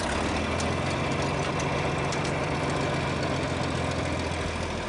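John Deere 4020's six-cylinder diesel engine running steadily at idle, just after being started.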